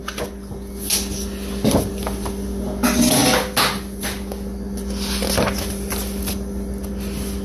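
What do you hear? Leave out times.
A picture book being handled and its pages turned.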